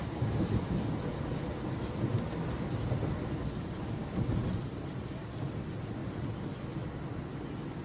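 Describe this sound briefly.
Car interior noise while driving on a wet highway: a steady low rumble of the car and its tyres on the rain-soaked road.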